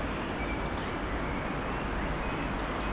Innsbruck, vogelweide, Waltherpark, Österreich - Frühling im Waltherpark/vogelweide, Morgenstimmung
walther, park, vogel, weide, vogelgezwitscher, autoverkehr, stadtgeräusche, singende vögel, winterzeit gegen 5:44, waltherpark, vogelweide, fm vogel, bird lab mapping waltherpark realities experiment III, soundscapes, wiese, parkfeelin, tyrol, austria, anpruggen, st.
Innsbruck, Austria